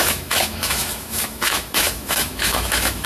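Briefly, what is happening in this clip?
Tarot deck being shuffled by hand.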